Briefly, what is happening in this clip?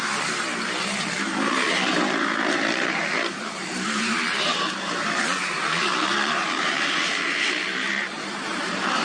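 Several motocross bikes racing, their engines revving up and down in pitch.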